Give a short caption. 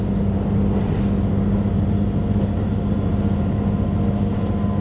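Diesel railcar running along the line, heard from inside the passenger cabin: a steady engine drone with the wheels clicking over rail joints.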